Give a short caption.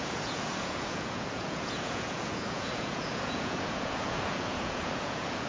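Stormy sea: heavy surf breaking in a steady rush of noise, with wind.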